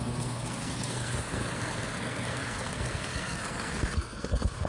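Lionel O-gauge 4-4-2 steam locomotive running close past: a steady hissing whir of motor and gears that cuts off suddenly about four seconds in. A few sharp clicks follow, wheels clacking over the track joints.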